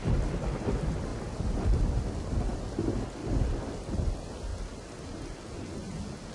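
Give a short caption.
Thunderstorm: rain falling steadily.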